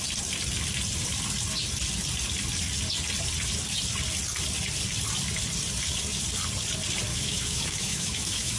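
Steady rush of running water in the background, with a few faint ticks.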